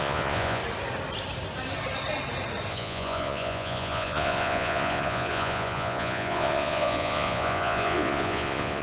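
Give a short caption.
Futsal ball being kicked and bouncing on a hard indoor court, with a few sharp thuds, under shouting voices of players and spectators that echo in the gym hall.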